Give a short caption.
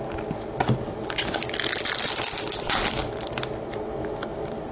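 Foil wrapper of an Upper Deck Allure hockey card pack crinkling and tearing as it is opened by hand. The crackling comes in two bursts.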